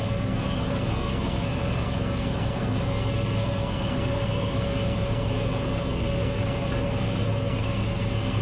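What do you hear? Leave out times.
Small petrol engine of a portable water pump running steadily at a constant speed, pumping water.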